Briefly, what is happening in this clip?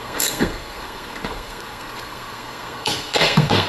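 Metal hand tools being handled: a small socket ratchet and parts clinking, a few sharp metallic clicks scattered through.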